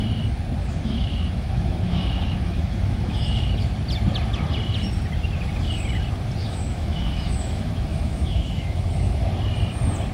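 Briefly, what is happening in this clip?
Outdoor garden ambience.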